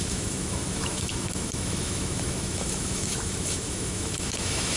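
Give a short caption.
Close handling noise.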